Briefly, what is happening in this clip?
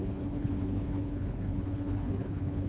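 Steady hum and low rumble inside an electric tram car, with a constant two-tone drone throughout.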